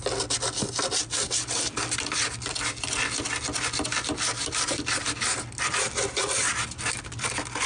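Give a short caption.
Small brush scrubbing hard mineral scale off the plastic surfaces inside an ice machine, in quick irregular rasping strokes with a few short pauses, over a steady low hum.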